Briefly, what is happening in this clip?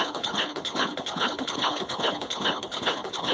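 Old Ruston Hornsby diesel engine running steadily while driving a chakki flour mill, making a fast, even mechanical clatter.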